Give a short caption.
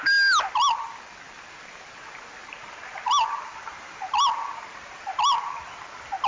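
Barbet calling.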